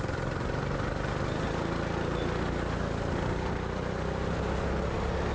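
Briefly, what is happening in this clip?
Small go-kart engine running steadily as the kart is driven round the track, heard from the driver's seat.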